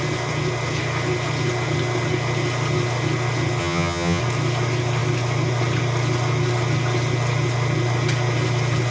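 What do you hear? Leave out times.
Top-loading washing machine running.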